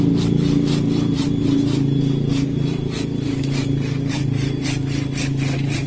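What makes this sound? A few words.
hand saw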